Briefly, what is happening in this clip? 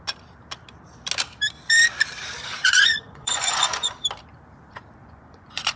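Plastic Lego Duplo toy cars being handled and rolled: irregular rattles of small plastic wheels and sharp clicks of plastic parts.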